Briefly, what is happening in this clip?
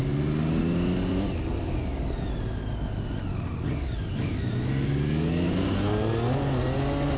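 Sport motorcycle engine heard from the rider's seat, accelerating several times with its pitch climbing through the revs and dropping back at each gear change or roll-off, over steady wind noise.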